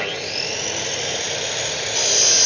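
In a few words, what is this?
cut-off saw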